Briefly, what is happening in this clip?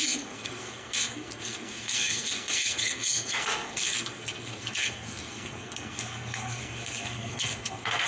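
Spatula scraping and clinking against a steel kadhai while stirring crumbly ground moong dal being roasted in ghee.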